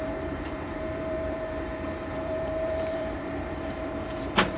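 Steady low drone of a towboat's machinery, with a constant hum through it. A sharp knock comes near the end.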